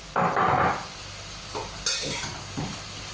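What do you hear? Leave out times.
A metal cooking utensil clinking and scraping against a cooking pot on the stove as food is stirred, in about a dozen irregular knocks.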